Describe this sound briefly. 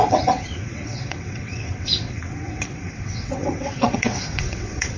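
Aseel chickens clucking.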